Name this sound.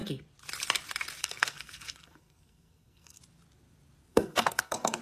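packaging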